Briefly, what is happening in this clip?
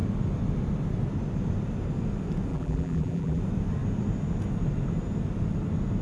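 Steady cabin noise of a Boeing 787 Dreamliner in flight: engine and airflow noise as a constant low rush that does not change.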